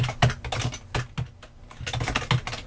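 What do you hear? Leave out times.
Typing on a computer keyboard: quick, irregular keystrokes.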